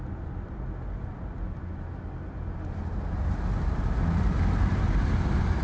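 Road and wind noise inside the cabin of a 2022 Tesla Model S under hard acceleration from about 40 to 80 mph. It is a steady rumble and hiss with no engine note, and it grows louder as the speed builds.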